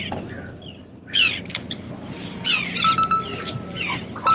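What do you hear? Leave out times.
Birds chirping: repeated short, quick calls that sweep downward in pitch, scattered through the whole stretch.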